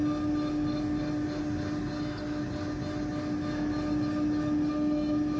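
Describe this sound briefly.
CNC nesting router spindle running with a steady whine while milling wave-shaped grooves into an MDF panel, with a noisy hiss of the cut beneath.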